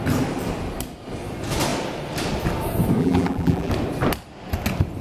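Stunt scooter riding on skatepark ramps: wheels rolling with a low rumble, and a series of sharp knocks and thumps as the deck and wheels hit the ramp.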